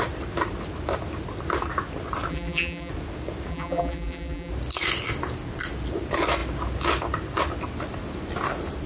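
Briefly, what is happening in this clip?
Chewing of crisp raw yellow bell pepper slices: a steady run of soft crunches.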